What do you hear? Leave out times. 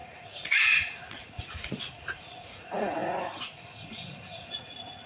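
Small puppy barking and yapping in play, in several short bursts.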